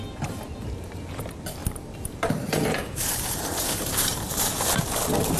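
A few faint knocks of a spatula in a bowl, then, from about two seconds in, the steady rustling crinkle of aluminium foil and baking paper being handled, with one sharp click near the end.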